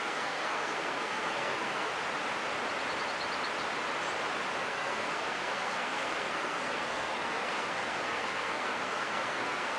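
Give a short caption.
River rapids rushing over boulders: a steady, even roar of whitewater.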